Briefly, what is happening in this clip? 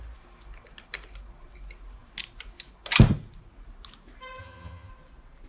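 Metal engine parts and hand tools clicking and knocking as the flywheel is taken off a Piaggio moped's two-stroke engine.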